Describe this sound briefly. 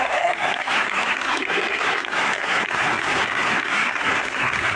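Audience applauding steadily.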